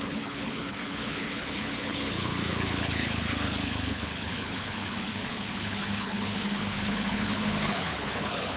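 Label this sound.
engine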